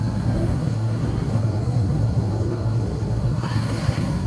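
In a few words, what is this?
rumble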